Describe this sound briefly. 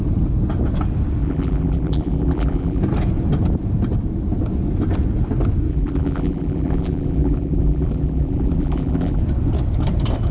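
Alpine coaster sled rolling along its steel tube track: a loud, steady rumble with frequent rattling clicks from the wheels on the rails.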